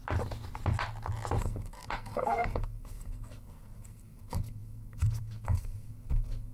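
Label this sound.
pop it toy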